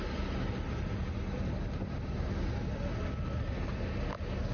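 Large tour coach engines idling close by: a steady low rumble.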